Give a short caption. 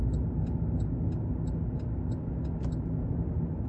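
Steady road and engine noise inside a car's cabin at highway speed.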